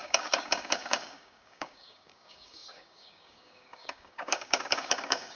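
Brass door knocker rapped quickly on a front door: a run of about six sharp metallic knocks, then after a pause of about three seconds a second run of about five.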